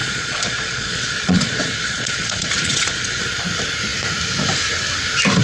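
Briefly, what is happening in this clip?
Wood campfire crackling, with irregular sharp pops and snaps over a faint steady hiss. A few soft low thumps.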